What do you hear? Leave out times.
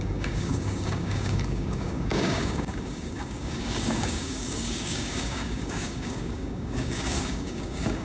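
Unboxing noises: a utility knife cutting the packing tape and strap on a cardboard carton.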